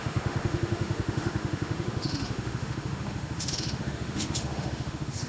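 A small engine running steadily with a fast, even, low putter.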